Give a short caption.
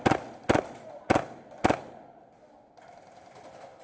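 Airsoft guns firing single sharp shots, echoing in a large hall.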